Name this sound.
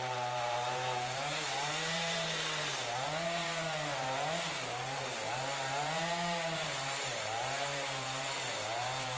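chainsaw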